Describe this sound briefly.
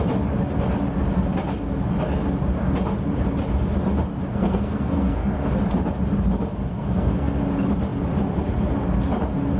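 Diesel railcar's engine idling while the train stands still, a steady low hum.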